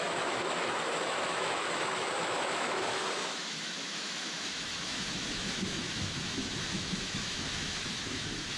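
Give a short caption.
Water rushing and splashing down a body slide's tube and funnel bowl, a steady noise of running water.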